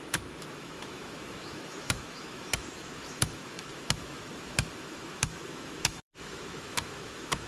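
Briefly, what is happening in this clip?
Machete chopping into a green wooden pole.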